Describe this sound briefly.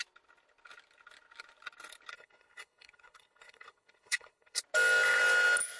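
Delta DP220 drill press driving a 2 5/8-inch hole saw through plywood in short bursts.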